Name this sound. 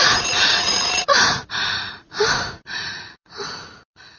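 alarm clock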